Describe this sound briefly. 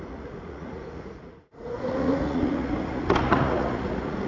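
Electric go-kart running at speed: a motor whine that rises and falls in pitch as it speeds up and slows for corners, over a steady rumble of tyres and wind.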